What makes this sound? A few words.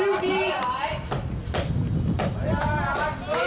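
voices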